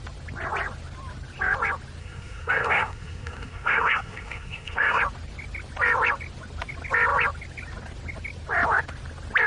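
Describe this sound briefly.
Common quail calling repeatedly.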